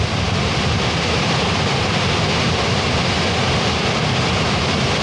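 Goðafoss waterfall rushing, a dense even hiss of falling water that swells a little in the first second and then holds steady.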